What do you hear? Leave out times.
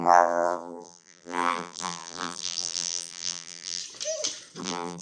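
Pomeranian grumbling and barking in short bursts, four louder ones with rapid small yips and ticking between: a hungry dog grouching for food.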